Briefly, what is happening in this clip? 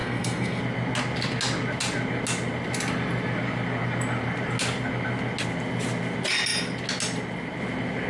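Ratchet head of a torque wrench clicking in irregular single clicks as cylinder head bolts are drawn down.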